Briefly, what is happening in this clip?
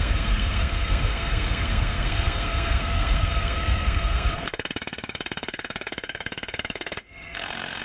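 Military helicopter turbine and rotor noise in several clips that cut abruptly from one to the next.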